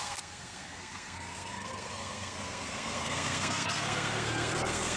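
Motorcycle engine approaching and passing close by, growing louder to a peak about three and a half to four and a half seconds in.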